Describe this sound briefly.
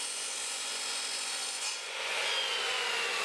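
Evolution Rage 3 sliding mitre saw with a diamond blade grinding steadily through a steel-reinforced pre-stressed concrete lintel.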